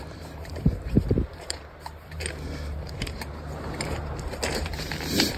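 Footsteps crunching on a pebble beach, stones clicking and crackling underfoot, with a few heavier footfalls about half a second in.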